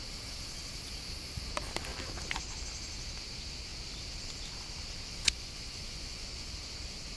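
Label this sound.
rustling leaves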